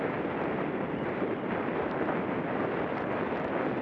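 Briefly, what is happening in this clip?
Wind rushing steadily over a helmet camera's microphone while the horse is ridden at speed across open ground.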